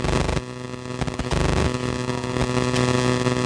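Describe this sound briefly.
Harsh static with a steady buzzing hum, swelling and dipping in loudness: a fault in the recording's audio track.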